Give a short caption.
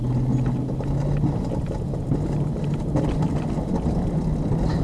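Alpine coaster sled's wheels running on its tubular steel track: a loud rumble with a humming tone that rises in pitch as the sled gathers speed, with scattered knocks from the rails.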